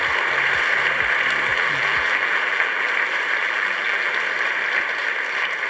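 Audience applauding, a steady dense clapping that begins to thin out near the end.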